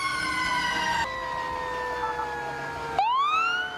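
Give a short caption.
Several fire engine sirens sounding over one another: slow rising and falling wails and a fast yelp.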